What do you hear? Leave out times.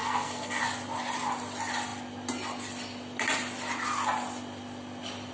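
A steel spoon stirring vermicelli kheer in a stainless steel kadai, scraping and clinking against the pan.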